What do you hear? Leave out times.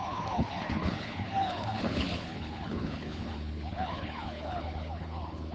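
Rally car engine with spectators' voices shouting.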